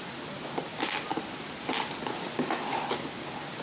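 A handful of faint, scattered taps and clicks from a baby's fingers picking at banana puffs on a plastic high-chair tray.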